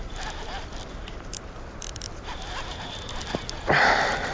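Baitcasting reel being cranked to retrieve a small swimbait, with wind rumbling on the microphone. A short breathy burst about four seconds in.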